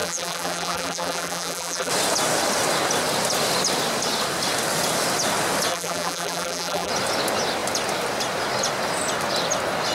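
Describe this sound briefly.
Outdoor background.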